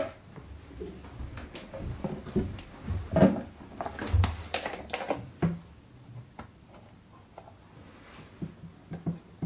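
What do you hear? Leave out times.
Scattered clicks and knocks of plastic chemical bottles, a cap and a plastic measuring jug being handled on a countertop while photographic fixer is measured out, with quiet gaps between.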